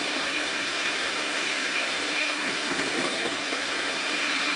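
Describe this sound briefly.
Electric hand mixer running steadily, its beaters whirring through an egg-yolk and sugar mixture in a glass bowl.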